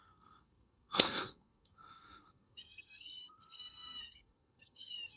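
A single loud splash in the creek about a second in, made by a beaver. Then a run of high animal calls that waver and slide downward, several in a row.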